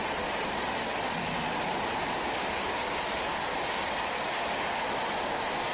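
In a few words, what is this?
train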